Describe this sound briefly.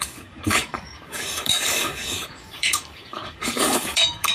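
Eating snail curry and rice by hand from an aluminium bowl: repeated short clinks and scrapes of fingers and snail shells against the metal bowl, mixed with brief mouth noises of eating.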